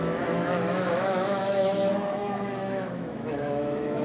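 Racing cars' engines running hard as they pass along the circuit, the engine note wavering up and down, loudest a second or two in. Near the end another car's engine note rises and then holds steady.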